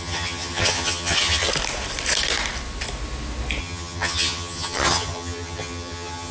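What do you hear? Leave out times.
Crinkly plastic snack wrapper being handled and torn open.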